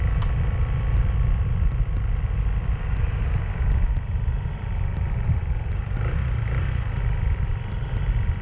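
Motorcycle riding at a steady speed: a steady low rumble of wind buffeting the microphone with the engine running under it.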